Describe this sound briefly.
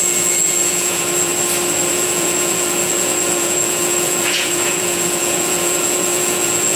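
A large 36-inch Oliver bandsaw running steadily while ripping the bark edge off a rough cherry board: an even machine hum with a thin high whine over it.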